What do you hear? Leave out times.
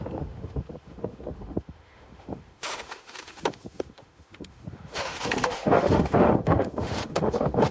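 Plastic snow shovels scraping and pushing wet snow across brick paving in repeated, irregular strokes.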